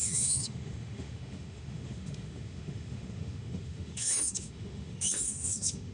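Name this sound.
puppy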